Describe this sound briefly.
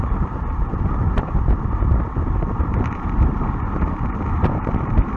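Wind and road rumble on a bicycle-mounted rear camera's microphone while riding, a steady noise with scattered sharp clicks.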